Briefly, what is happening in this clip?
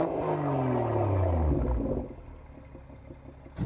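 BMW M140i's 3.0-litre turbocharged straight-six, with an M Performance rear silencer and Remus midpipe, starts up, flares and settles to idle.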